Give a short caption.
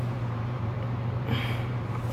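A steady low hum.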